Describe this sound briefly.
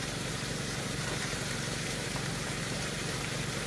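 Water spraying steadily through a high banker's spray bar onto pay dirt in the hopper, over the steady hum of a small pump engine.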